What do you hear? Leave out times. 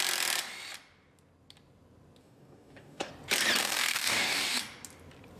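Cordless power driver with a socket extension running to back out the lower fender bolts. It runs in two bursts.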